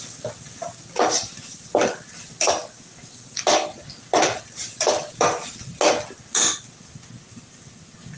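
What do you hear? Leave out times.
Metal spatula scraping and knocking against a stainless steel pan while green peas are stirred and sautéed in masala.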